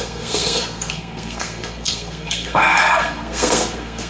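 Mouth sounds of two people eating rice by hand: chewing and lip noises, with one short, louder breathy sound about three seconds in, over a steady low hum.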